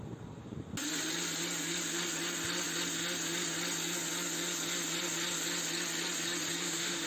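Electric mixer grinder switching on abruptly about half a second in and running steadily at full speed with a steady hum. Its steel jar holds milk, sugar and Oreo biscuits being blended into a shake.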